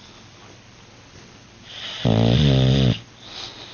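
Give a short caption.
A sleeping English bulldog snoring.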